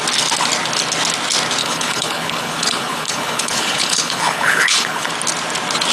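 Small plastic Transformers toy being transformed by hand: irregular light clicks and snaps of plastic parts being turned and pressed into place, with one louder snap about four and a half seconds in.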